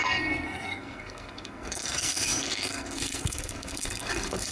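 Steel rebar rod giving a short metallic ring just after the start, then a run of light clinks and rattles from about one and a half seconds in.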